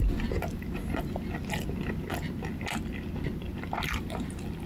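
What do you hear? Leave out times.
Close-up eating sounds: irregular crisp crunches and chewing of sauce-glazed fried chicken and rice cakes.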